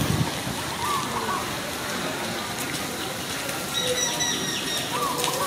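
Scattered bird calls: short chirps and brief whistled notes, with a thin high whistle held for about a second near the end along with a few quick falling chirps. A soft low thump just at the start.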